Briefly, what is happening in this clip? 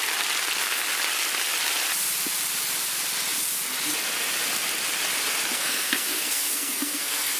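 Bay leaves, cumin seeds and ginger frying in hot oil in a wok, stirred with a flat spatula: a steady sizzling hiss.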